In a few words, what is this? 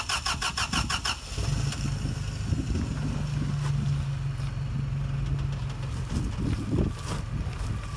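truck engine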